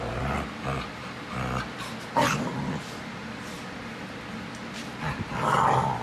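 Dogs making low vocal sounds, with a short sharp sound about two seconds in and a louder, longer vocal sound near five and a half seconds in.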